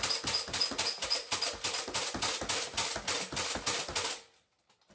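Nerf Alpha Trooper pump-action foam dart blaster slam-fired rapidly: a fast, even clatter of pump strokes and shots, about six a second, that stops suddenly about four seconds in. A thin high squeak runs through the first two seconds, which the shooter puts down to the epoxy on the tube.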